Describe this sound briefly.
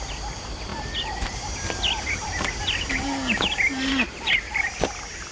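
Wildlife ambience.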